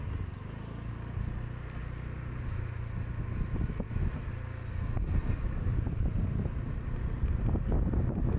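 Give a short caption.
Motorcycle engine running steadily while the bike is ridden along, with a low hum.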